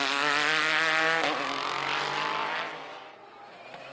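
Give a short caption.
Race cars, prototypes and GT cars, passing one after another at racing speed: about seven pass-bys, each engine note swelling and fading. Within each pass the engine pitch climbs as the car accelerates.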